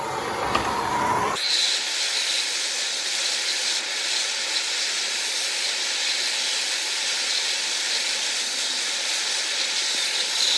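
Hand-held gas torch burning with a steady hiss as its flame heats the aluminum engine case around a tappet block. The sound shifts abruptly about one and a half seconds in, then holds steady.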